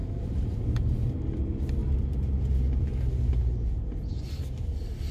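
Steady low rumble of a car's engine and tyres, heard from inside the cabin while driving along a city street.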